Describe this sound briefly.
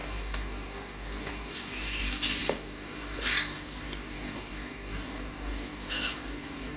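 Goldfish aquarium aeration: a steady low hum with water bubbling from the air-driven bubble tubes and sponge filters, broken a few times by short splashy bursts at the water surface.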